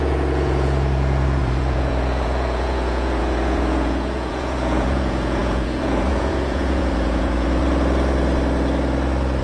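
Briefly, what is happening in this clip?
Heavy diesel lorry engines running steadily.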